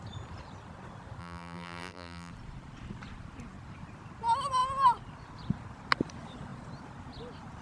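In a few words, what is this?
softball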